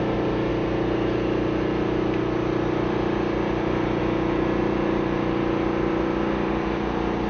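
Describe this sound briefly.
Container ship's engine and propeller running during anchoring: a steady machinery drone with several held low tones over a haze of churning water.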